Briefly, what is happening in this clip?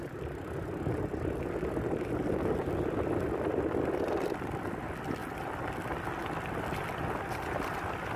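Steady wind rush and road noise of travelling along an asphalt road.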